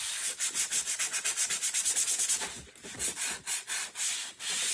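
Felt dry-erase eraser scrubbing marker off a checklist card, a dry rubbing hiss in quick back-and-forth strokes that turn into slower, longer strokes after about three seconds.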